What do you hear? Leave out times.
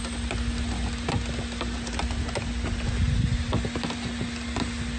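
Scattered sharp clicks and knocks of hands and tools working on a car dashboard's plastic trim and fittings, over a steady hum and low rumble.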